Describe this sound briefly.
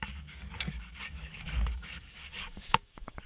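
Action camera being picked up and handled: rubbing and scraping against the housing and microphone, with a run of sharp clicks and knocks.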